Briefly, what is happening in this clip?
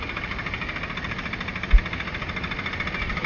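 Small outboard motor on an inflatable dinghy running steadily, with a fine rapid pulsing.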